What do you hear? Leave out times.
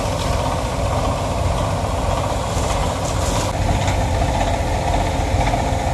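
Tractor engine running steadily, powering the sprayer's pump while a hose spray gun is in use.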